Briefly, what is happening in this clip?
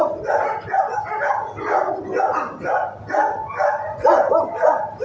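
Several dogs barking without letup in a row of animal-shelter kennels, the barks rapid and overlapping.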